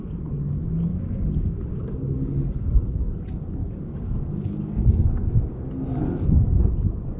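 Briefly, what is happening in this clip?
Low outdoor rumble with scattered faint light clicks as fingers handle a lure and fishing line to rig it.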